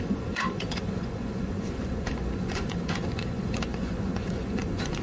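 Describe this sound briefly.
Scattered light clicks and crinkles at irregular intervals.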